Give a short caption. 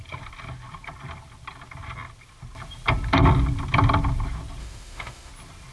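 A Kitfox light airplane flipping over onto a gravel bar.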